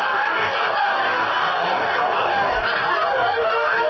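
Studio audience laughing: a large crowd's laughter going on steadily, heard on an old radio transcription recording with a dull, lo-fi top end.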